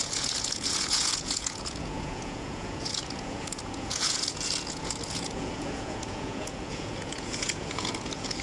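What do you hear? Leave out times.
Plastic Whiskas cat-food pouches crinkling and rustling in short bursts as they are handled on a shelf, over a faint steady hum.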